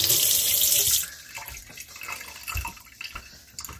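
Kitchen tap running into the sink, shut off about a second in; then soft handling sounds on the counter with one low thump near the middle.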